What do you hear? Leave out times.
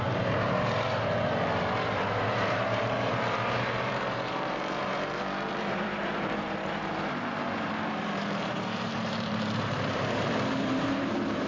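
A pack of hobby-class racing pickup trucks with their engines running hard as they lap an oval. Several engine notes overlap, each rising and falling in pitch as the trucks accelerate and pass.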